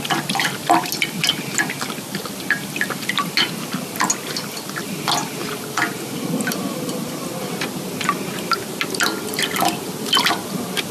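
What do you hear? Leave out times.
Raccoon lapping water and dabbling its paws in a stainless-steel bowl: faint, irregular little drips and splashes.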